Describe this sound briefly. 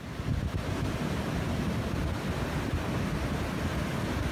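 Waves of a rough sea breaking and washing over a rocky shore, with wind buffeting the microphone.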